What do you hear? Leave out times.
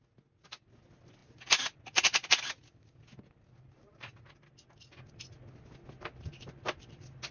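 Clinks and knocks of hand tools and metal engine parts being handled while an engine is taken apart, with several sharp loud clacks and a quick cluster of clicks, over a steady low hum.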